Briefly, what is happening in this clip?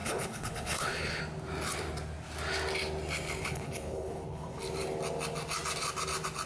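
A small black magneto part being rubbed clean with a cloth: quick, fast-repeating scratchy strokes in two spells, with a short pause between them.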